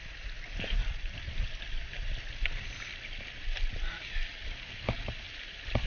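Mountain creek running steadily, a constant rushing hiss, with a low rumble underneath and a few scattered knocks.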